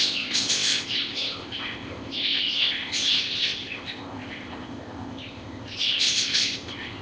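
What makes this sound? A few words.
budgie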